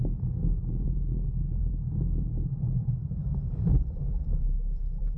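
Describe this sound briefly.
Steady low drone of an electrofishing boat's motor running, shifting slightly in pitch, with a faint steady high whine over it. A few sharp knocks come through the drone.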